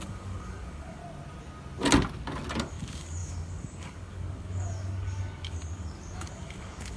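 Car door being unlatched and swung open: a sharp clunk about one and a half seconds in, followed by a softer knock.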